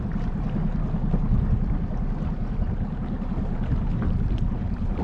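Outboard motor of a small inflatable boat running steadily at low harbour speed, with wind and water noise over it.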